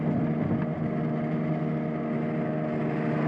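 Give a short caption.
Car engine running steadily with tyre and road noise, heard from inside the cabin while driving on a highway.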